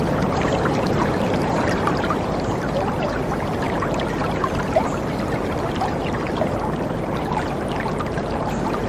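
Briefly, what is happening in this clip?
Whitewater river rapids rushing steadily over and around boulders, with brief sharper splashes standing out now and then.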